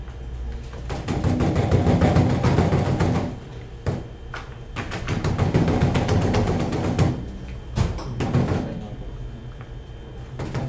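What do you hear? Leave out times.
Aluminium foil loaf pans holding cake batter rattled and knocked against a stainless steel worktable.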